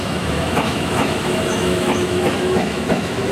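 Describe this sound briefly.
JR East 651 series electric train pulling out of the platform and gathering speed.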